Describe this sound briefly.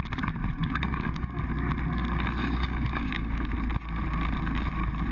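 Quad bike (ATV) engine running steadily while riding across rough grass, heard on board the machine.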